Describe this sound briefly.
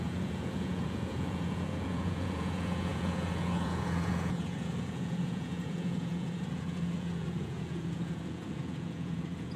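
Kubota DC-105 combine harvester running steadily while harvesting rice: a continuous diesel engine hum with the clatter of the cutting and threshing machinery.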